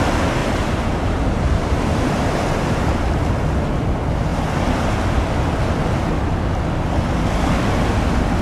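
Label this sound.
ocean waves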